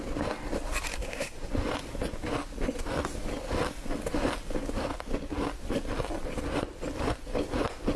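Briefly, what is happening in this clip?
Freezer frost being scooped with a metal spoon and bitten and chewed close to the microphone: a dense run of crisp, crackling crunches with spoon scrapes through the frost.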